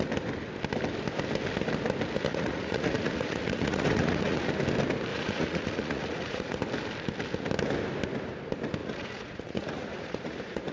Rotterdam, Pieter de Hoochweg, Rotterdam, Netherlands - New Year´s eve fireworks
This was the second year in a row in which fireworks are forbidden in the Nederlands, allegedly, due to covid-19. With this measure, authorities intend to prevent that people suffer accidents and coming to emergency services to be treated. The previous year, it was possible to hear a few detonations here and there, however, this year people just decided to ignore this measure. Recorded with zoom H8
Zuid-Holland, Nederland